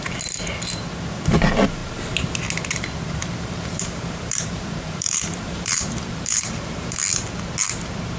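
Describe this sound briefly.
Bullzen Berserk Immortal 3500 spinning reel being worked by hand while its line roller is refitted: a few handling clicks.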